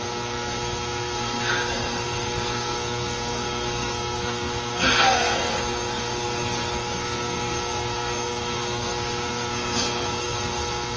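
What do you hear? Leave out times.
Steady electrical mains hum made up of several steady tones over a low hiss.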